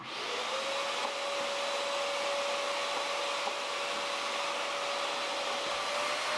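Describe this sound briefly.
A few knocks.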